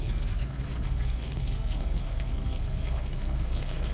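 White vinegar pouring in a thin steady stream into a bowl of chopped cooked beef foot, trickling onto the pieces.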